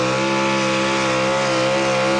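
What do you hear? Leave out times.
Supercharged V8 engines of super stock 4x4 pulling trucks running at high revs under load.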